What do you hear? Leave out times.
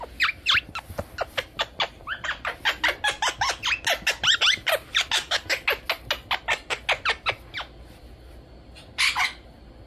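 A quaker parrot tearing and shredding tissue paper with its beak, a crinkly rustling in quick strokes. A run of short rustles gives way, after a pause, to longer bursts of dense crinkling and tearing.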